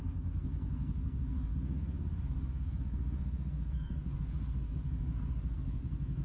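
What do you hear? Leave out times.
Side-by-side UTV engine running steadily at low speed, heard from inside the cab, with a few light knocks as it crawls over rough ground.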